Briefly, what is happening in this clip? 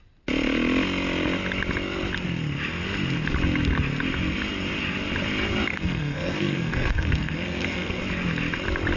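Kawasaki KX450F's single-cylinder four-stroke engine revving hard on a dirt track.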